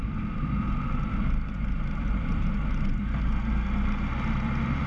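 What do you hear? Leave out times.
Motorcycle engine running as the bike rides down a winding road, its note shifting up and down through the bends with a couple of rising revs.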